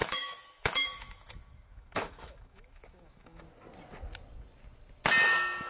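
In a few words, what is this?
gunshots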